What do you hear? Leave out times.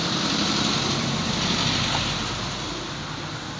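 Street traffic.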